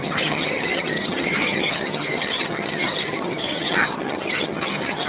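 Steady high-pitched insect trilling, with occasional short bird chirps over it.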